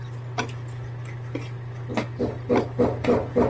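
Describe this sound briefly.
Metal spoons clicking now and then on plastic plates over a steady low hum.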